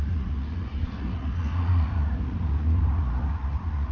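Düwag GT8S articulated tram running along the line, heard from inside the passenger car as a steady low rumble.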